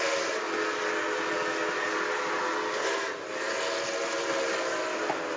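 Steam locomotive's chime whistle blowing a long chord, with a short break about three seconds in before it sounds again, over the rolling noise of the train.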